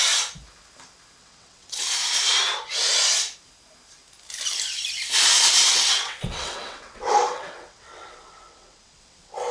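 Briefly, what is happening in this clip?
A man breathing hard during push-ups.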